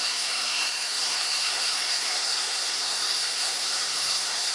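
Steady machinery noise of a sawmill band saw running, an even hiss-like sound with a faint high whine and a low hum beneath, without distinct cutting strokes.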